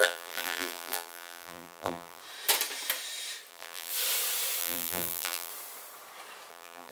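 Light knocks and clatter of hard plastic parts, with a longer rustling scrape about three and a half seconds in, as a green plastic roll cage is handled and set down on a shelf.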